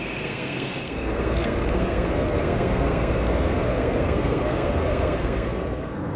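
Jet aircraft in flight: a steady rush of engine and air noise, stepping up about a second in and holding steady.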